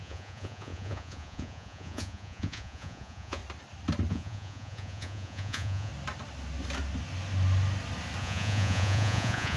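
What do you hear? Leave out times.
Hands and a screwdriver handling a solar charge controller's case: scattered clicks and taps of screws and the case on the bench.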